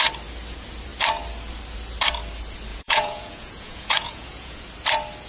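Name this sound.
clock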